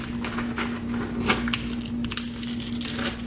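A clear plastic bag crinkling and rustling in the hands, with a run of small sharp clicks and crackles as it is opened and searched through, with a steady low hum underneath. A brief hum of a voice comes near the end.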